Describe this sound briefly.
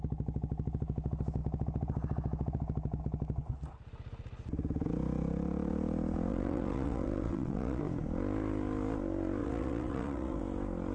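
Dirt bike engine running under way off-road, its revs rising and falling with the throttle.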